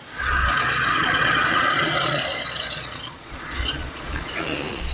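Vintage motorhome's engine running, under a loud rushing hiss that drops away briefly twice.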